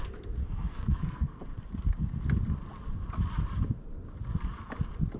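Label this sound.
fishing reel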